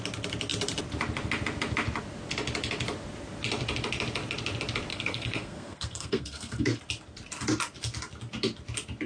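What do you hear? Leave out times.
Rapid key presses on a FILCO Majestouch Ninja TKL with Cherry MX Red linear switches, mostly bare switches with the keycaps removed, before its dampening mod and stabiliser lubrication. A dense clatter with brief pauses.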